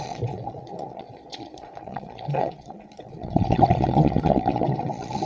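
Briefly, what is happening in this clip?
A scuba diver breathing through a regulator underwater.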